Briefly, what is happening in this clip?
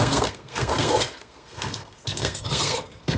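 Box cutter scraping and sawing at the tape and cardboard of a shipping box in irregular strokes. The blade is dull and barely cutting.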